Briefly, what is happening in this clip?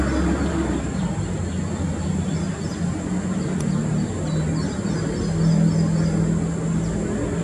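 Outdoor background.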